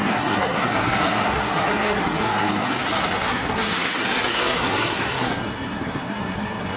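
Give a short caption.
A pack of Ford Crown Victoria stock cars with V8 engines racing on a dirt oval, engines running hard with pitch sweeping up and down as cars pass and lift for the turns.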